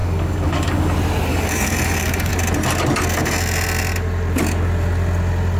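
Hitachi Zaxis 75US excavator at work, its diesel engine running steadily as it swings its empty bucket back from the truck, with a few clanks and a stretch of hiss in the middle.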